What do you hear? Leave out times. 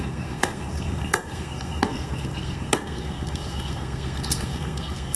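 Cleaver chopping fish into pieces on a wooden chopping board.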